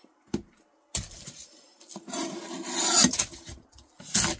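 Chef's knife cutting through an onion on a cutting board: a single knock, then scraping, rasping strokes as the blade saws through the onion and its dry papery skin, the longest stroke a bit past the middle, and a few sharper strokes near the end.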